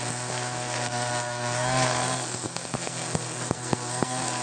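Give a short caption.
TB43 two-stroke brush cutter running with a 2.4 mm nylon-line trimmer head, cutting grass.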